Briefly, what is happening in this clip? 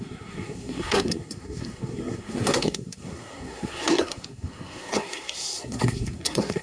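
Radio-controlled scale crawler trucks working over rough ground.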